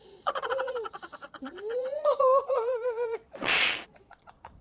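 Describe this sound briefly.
A woman laughing and wailing in a high, wavering voice.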